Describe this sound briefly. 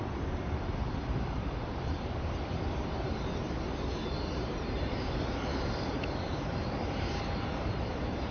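Airbus A320-family jet airliner rolling out after landing on a wet runway, its engines running with a steady low rumble.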